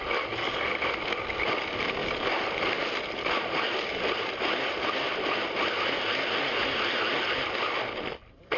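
Onboard sound of an HPI Mini Trophy RC truck with a Traxxas VXL-3s brushless system driving fast over rough asphalt: a loud, steady rush of tyre and drivetrain noise. It cuts out briefly about eight seconds in, then comes back in a short burst.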